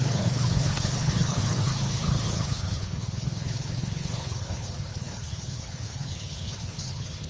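A steady, low engine hum, slowly fading.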